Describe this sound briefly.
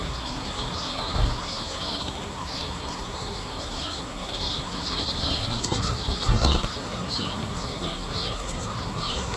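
Goldfinches twittering at a seed feeder: a steady stream of quick, high chirps.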